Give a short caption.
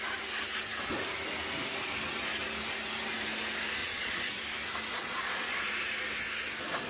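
Pressure washer (jet wash) running steadily, its water jet spraying onto the engine and engine-bay metal to blast off grime. A loud, even hiss with a constant motor hum underneath.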